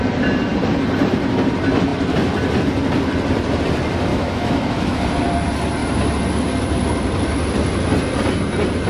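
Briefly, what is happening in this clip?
Freight train's open-top cars rolling past close by: a steady rumble of steel wheels on rail, with clickety-clack over the rail joints and a thin, high wheel squeal.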